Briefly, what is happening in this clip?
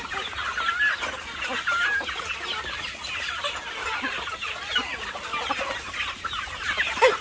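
A large flock of chickens clucking all at once, many short overlapping calls, as the birds crowd in to be fed.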